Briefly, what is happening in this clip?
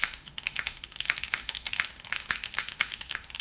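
Continuous fast typing on a DN Seven prototype custom mechanical keyboard: Cherry-top Tealios linear switches on an aluminium plate, GMK doubleshot ABS keycaps, case mounted on its bottom O-ring only. A dense, even stream of key clacks with no pauses, bright rather than deep.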